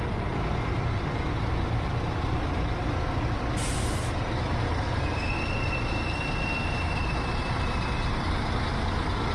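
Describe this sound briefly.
Articulated city bus idling at the stop with a steady low engine rumble.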